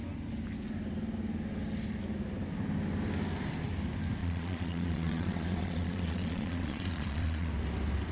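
Engine of a nearby road vehicle running with a low steady drone, growing gradually louder.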